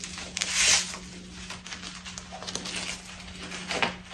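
Nylon belt being pulled through trouser belt loops: fabric rustling and scraping, with a longer, louder scrape about a second in and a few smaller ones after.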